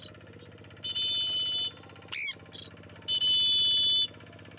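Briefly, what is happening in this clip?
Parrot squawking: short, harsh calls that slide in pitch.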